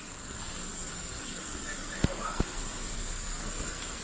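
Insects, crickets or the like, droning in one steady high-pitched tone, with two sharp clicks a little over two seconds in, a third of a second apart.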